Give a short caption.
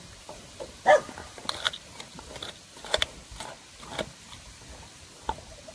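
German shepherd gnawing and crunching a raw bone, with irregular sharp cracks and crunches as its teeth work the bone.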